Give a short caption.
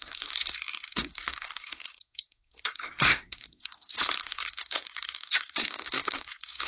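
Thin clear plastic piping bags of soft clay crinkling and crackling as hands squeeze and pull them open to push the clay out.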